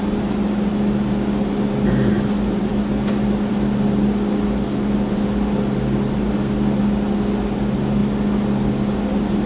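Steady electrical hum over an even hiss of room tone in a small workshop, with a faint tick about three seconds in.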